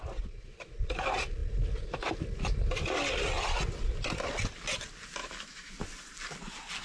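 Cooking-pot sounds: scattered clinks and knocks of metal pots and utensils, with a stretch of scraping and stirring in a pot over a wood fire around the middle.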